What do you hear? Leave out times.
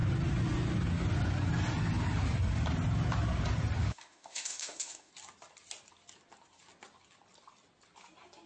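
Street traffic: a motor scooter and cars driving past close by, with a steady engine and tyre noise.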